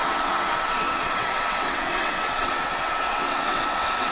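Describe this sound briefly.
Hair dryer running steadily: an even blowing hiss with a thin, constant whine over it.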